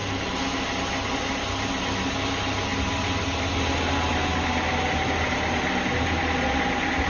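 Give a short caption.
Band sawmill running and its blade sawing lengthwise through an acacia log.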